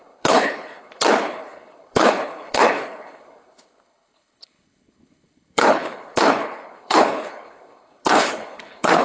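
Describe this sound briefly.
Pistol shots fired in quick strings on a practical-shooting course.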